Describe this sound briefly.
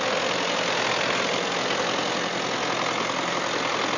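MTZ-82.1 tractor's four-cylinder diesel engine running steadily under load while pulling a mounted three-furrow plough through wet soil.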